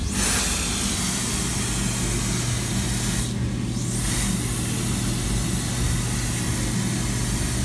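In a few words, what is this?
spray can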